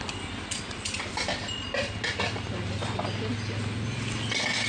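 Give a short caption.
Metal spoons and crockery bowls clinking and knocking now and then while noodle soup is dished up.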